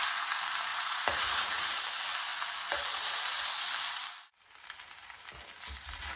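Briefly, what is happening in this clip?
Vegetable fried rice sizzling in a pan on a gas flame as a steel slotted ladle stirs the sauces through, with two sharp clinks of the ladle against the pan.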